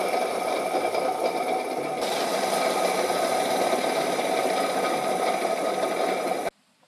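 Rebuilt Detroit Diesel Roots blower, governor end included, spinning fast: a loud, steady mechanical running noise with a few steady tones in it, which cuts off suddenly about six and a half seconds in.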